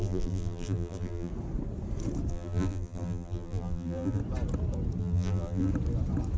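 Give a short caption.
Steady low wind rumble on the microphone, with scattered clicks and knocks from a spinning rod and reel being handled.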